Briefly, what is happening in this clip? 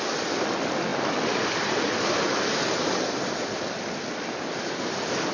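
Waves washing at the shoreline with wind buffeting the microphone.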